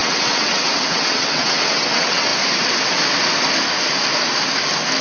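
Heavy rain mixed with hail pelting a tiled patio and running off the roof, a steady even rush of falling water.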